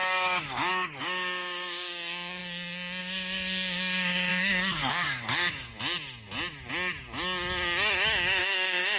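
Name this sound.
RC engine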